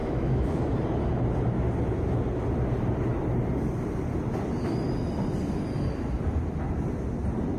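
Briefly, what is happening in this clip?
R62A New York City Subway train pulling out of the station. It starts with the last note of the door chime and the doors closing.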